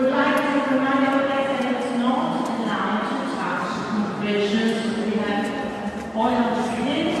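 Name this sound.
speech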